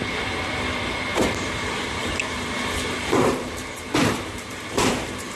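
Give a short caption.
Wet laundry beaten by hand against a concrete washing floor.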